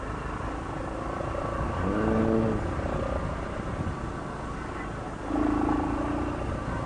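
Motorcycle engine running at low speed in slow city traffic, with a short rise in pitch about two and a half seconds in and a steady pitched tone around five and a half seconds in. A sharp click near the end.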